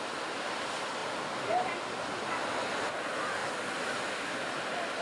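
Steady rush of breaking ocean surf, with one short high call or shout about one and a half seconds in.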